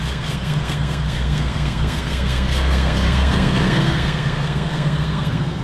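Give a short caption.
Hands scrubbing shampoo lather through wet hair: a soft, repeated rubbing and squishing of foam, over a steady low hum.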